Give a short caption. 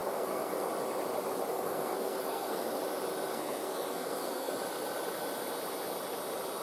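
Pressurised water jetting up through perforated hoses in a shallow water-feature tray, a steady rushing hiss.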